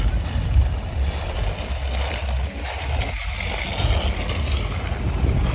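Wind buffeting the microphone, with bicycle tyres rolling on pavement: an uneven low rumble with steady hiss above it.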